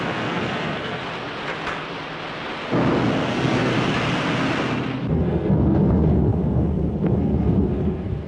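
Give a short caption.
Heavy storm surf breaking against rocks.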